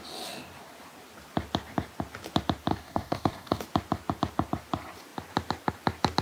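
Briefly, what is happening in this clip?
Apple Pencil tip tapping and scratching on an iPad fitted with a paper-like matte screen protector.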